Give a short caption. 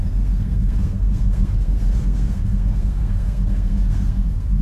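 REL HT1205 subwoofer, a sealed cabinet with a 12-inch driver, playing a film soundtrack's bass on its own at about 95 dB. It is a loud, steady, deep low-end with almost nothing above the low bass.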